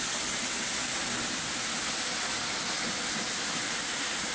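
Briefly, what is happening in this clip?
A waterfall pouring at close range: a loud, steady rush of falling water and spray.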